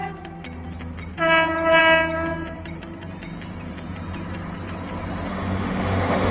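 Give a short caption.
Train's two-tone horn sounding.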